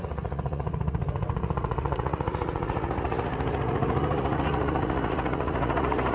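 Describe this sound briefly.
Helicopter flying low overhead.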